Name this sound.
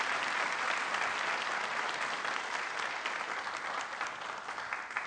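applause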